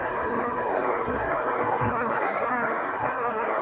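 Steady background hiss and hum with no speech, even and unchanging throughout.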